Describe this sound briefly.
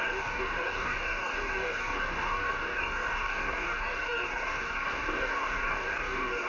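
Hiss from a 50 MHz SSB receiver with a weak, broken voice barely above the noise: the signal has faded down into the noise (QSB).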